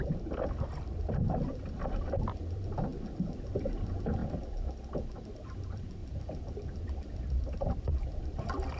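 Muffled water noise with frequent small knocks and taps, picked up by a camera held under the water. Almost nothing is heard above a low, dull range.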